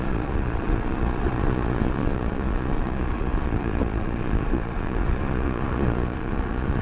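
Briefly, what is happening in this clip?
A Kawasaki Versys 650's parallel-twin engine running at a steady cruise, mixed with wind rushing over the camera's microphone and tyre noise on the road. The sound holds even, with no revving or gear changes.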